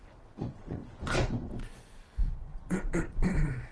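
Short breathy mouth sounds and low pops close on a microphone with a pop filter, a few separate bursts, with the start of a spoken word near the end.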